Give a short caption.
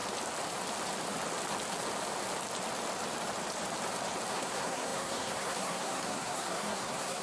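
Heavy rain falling steadily on the pavement of a parking lot: an even, unbroken hiss of many drops.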